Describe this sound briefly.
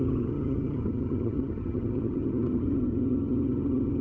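Aprilia RSV4 Factory V4 engine running steadily at low speed.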